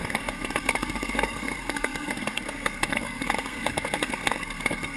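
Off-road motorcycle engines running at low revs close by, a steady buzz broken by many irregular sharp clicks and pops.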